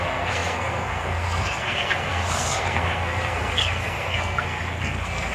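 A large flock of 27-day-old broiler chickens in a closed shed, many birds clucking and chirping at once in a continuous dense chatter over a steady low hum.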